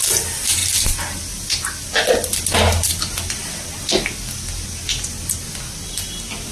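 Whole cumin seeds spluttering in hot oil: irregular sharp pops, several a second at first, thinning out to occasional pops over the last few seconds as the seeds finish cracking.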